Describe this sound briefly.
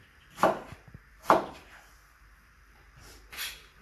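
Kitchen knife chopping onions on a cutting board.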